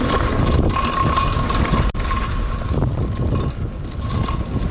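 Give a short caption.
Mountain bike descending a dirt and gravel trail at speed: wind rumbling on the action camera's microphone, tyres rolling over the loose surface, and the bike knocking and rattling over bumps.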